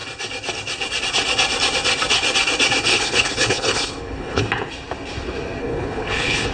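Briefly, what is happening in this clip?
Wire-feed welder arc crackling in three runs as a weld bead is laid along a crack in a snowblower's transmission housing.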